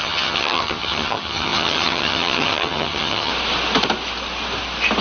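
Steady wind-and-sea noise on a boat's deck with a constant low hum underneath, broken by about six short knocks.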